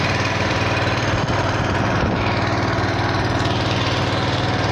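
A small motorboat's engine running steadily as the boat moves along, with an even drone that holds the same pitch and level throughout.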